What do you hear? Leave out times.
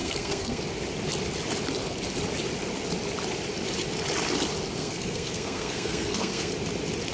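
Steady rush of water pouring through a weir's sluice gate, with a few faint ticks over it.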